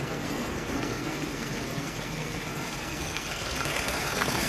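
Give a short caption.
Bing 0-gauge live-steam toy locomotive with an oscillating cylinder running along tinplate track with its coaches.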